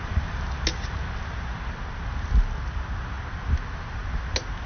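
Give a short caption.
Wind buffeting the microphone outdoors: a steady, uneven rumble over background noise.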